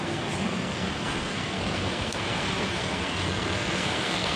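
Steady low drone of distant engines, even and unbroken.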